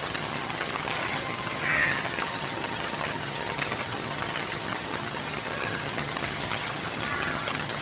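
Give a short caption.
Light rain falling: a faint, steady patter with scattered drops ticking, and a few faint bird chirps now and then.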